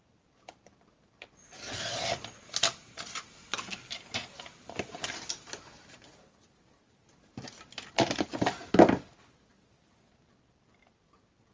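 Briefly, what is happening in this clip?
Paper being handled and cut on a Fiskars sliding paper trimmer.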